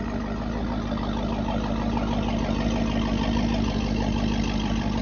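Boat engine running at low speed: a steady, even hum that grows slowly louder as the boat comes in. It sounds sweet.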